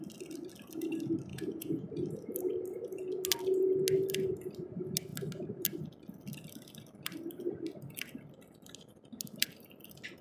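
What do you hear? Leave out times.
Raindrops dripping and ticking irregularly on a clear plastic bird feeder.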